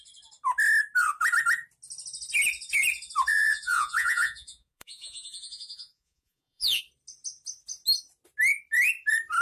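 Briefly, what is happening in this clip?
White-rumped shama singing: fast, high chattering trills alternating with short whistled phrases.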